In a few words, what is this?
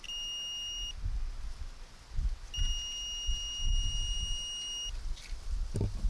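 metal detector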